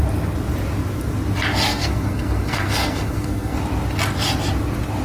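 Kitchen knife chopping blanched spinach on a wooden cutting board: irregular short strokes of the blade cutting through the wet leaves onto the board, about a second apart, over a steady low background hum.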